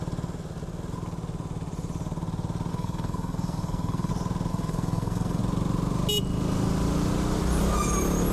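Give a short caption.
KTM RC 200's single-cylinder engine running steadily under way, with road and wind noise.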